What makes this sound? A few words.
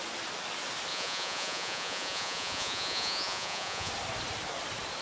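bird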